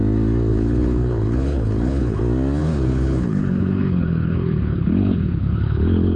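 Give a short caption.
2006 Honda CRF250R's single-cylinder four-stroke engine, recorded on board while riding a motocross track, revving up and falling back again and again as the rider accelerates, shifts and rolls off for the turns.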